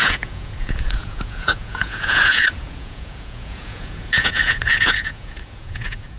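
Scraping and rubbing of 3D-printed plastic vise parts being handled on a sheet of paper, in three short bursts, the middle one swelling before it stops.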